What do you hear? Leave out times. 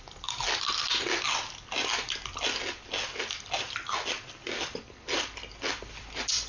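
Crunchy biting and chewing: sweet peppers stuffed with soft cheese and coated in crushed Kurkure being eaten, with irregular crisp crunches.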